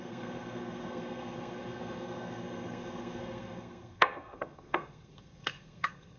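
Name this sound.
microwave oven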